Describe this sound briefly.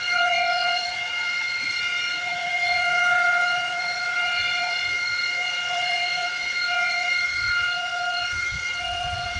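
Handheld electric paint spray gun running with a steady high-pitched whine while spraying wood polish.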